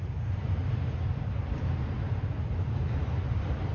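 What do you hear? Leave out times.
R160 New York City subway train running on the rails, a heavy low rumble that grows steadily louder.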